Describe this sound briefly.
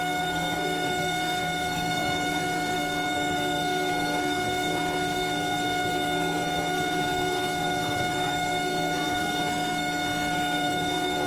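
Cessna 172's piston engine and propeller running steadily in flight, heard inside the cabin as an even drone with a steady high-pitched whine over it.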